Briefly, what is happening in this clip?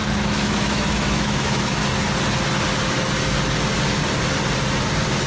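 Steady hum and whir of machinery and ventilation on a dry cleaning plant floor, with a low drone throughout.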